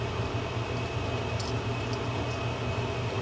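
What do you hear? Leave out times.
Steady low mechanical hum of background machinery, with a few faint, small clicks as parts of a baitcasting reel's side plate are handled.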